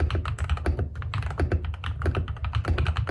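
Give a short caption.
Steady typing on a compact mechanical keyboard with KTT Kang White linear switches lubed with Krytox 205g0, foam and tape modded: a fast, irregular run of key clacks with a few short pauses.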